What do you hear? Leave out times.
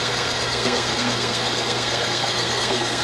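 Milling machine running steadily, its spindle turning a toothed disc cutter with a constant motor hum.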